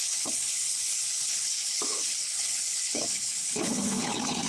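Goat meat and onions sizzling in oil in a metal kadai, with a steady high hiss, while a metal spatula scrapes and stirs through them in short strokes. Near the end comes a longer, louder stretch of stirring, and the sizzle then drops.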